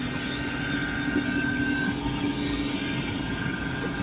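Steady hum of industrial plant machinery, with a low drone and a faint higher whine above it.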